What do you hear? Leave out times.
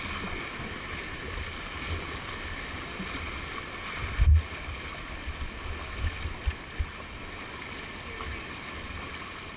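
Whitewater rapids rushing steadily past a kayak.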